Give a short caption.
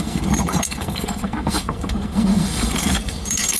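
Light metallic clinks, rattles and a few knocks as a wheeled metal mobility frame is shifted about in the open cargo area of a car.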